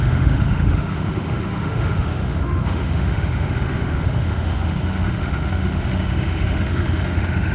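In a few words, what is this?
diesel locomotive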